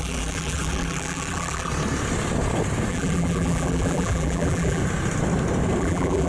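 Motorcycle engine running steadily while riding, with a constant rush of road and wind noise over it.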